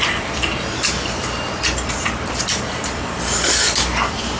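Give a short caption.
Table eating sounds: scattered light clicks of chopsticks against bowls and plates.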